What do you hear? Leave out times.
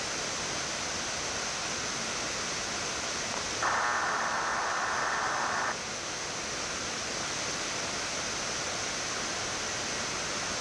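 Steady rushing air noise in a Boeing 787-8 flight deck during the climb after takeoff.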